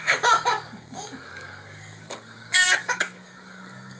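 Baby laughing in two short bursts, one right at the start and a higher-pitched one about three seconds in.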